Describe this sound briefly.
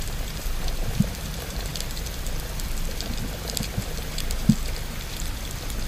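Underwater ambience picked up by a GoPro in its waterproof housing: faint scattered clicks and crackles over a low rumble, with a few soft low knocks.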